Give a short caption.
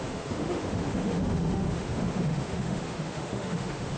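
Steady rain with thunder.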